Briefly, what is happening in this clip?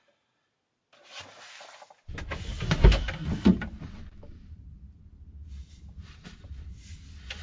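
Campervan fridge and cupboard being opened and rummaged in: clicks, knocks and rustling in several short bursts, broken by abrupt cuts and brief silences.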